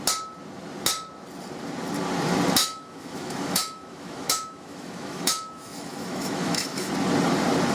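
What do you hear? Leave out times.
A hand hammer striking a red-hot mild steel bar on an anvil.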